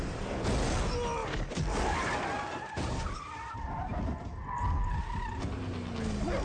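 Car tyres squealing and skidding, several drawn-out squeals in a row over loud engine and road rumble, in a film car-chase sound mix.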